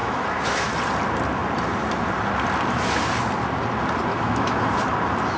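Water sloshing and splashing as buckets are dipped into a flooded excavation trench and tipped out, with two brief splashes about half a second in and about two and a half seconds in, over a steady rushing background noise.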